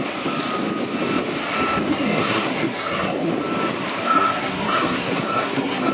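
Backup alarm of heavy earth-moving equipment beeping steadily, about twice a second, over a rumble of engine and wind noise.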